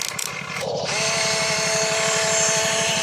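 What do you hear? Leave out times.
RC excavator's electric motors and gearboxes whirring as the bucket digs into stony dirt and the boom lifts.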